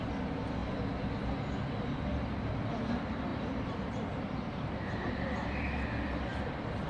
Recorded with a pair of DPA 4060s and a Marantz PMD661